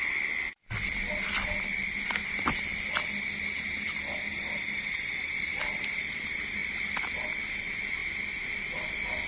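Steady night chorus of insects such as crickets, two continuous high trills, with short faint chirps scattered through it. The sound drops out for a moment just before a second in.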